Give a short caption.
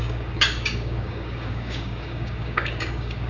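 A spoon clinking and scraping against a small clear bowl while someone eats dahi bhalla from it, in scattered sharp clinks.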